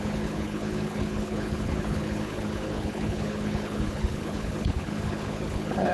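Steady low electrical hum of a running appliance over faint room noise, with a single sharp click about four and a half seconds in and a brief steady tone near the end.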